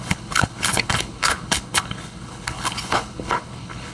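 A deck of tarot cards handled and shuffled by hand: a run of quick, irregular card clicks and flicks, with two sharper snaps near the end as a card is drawn and laid down.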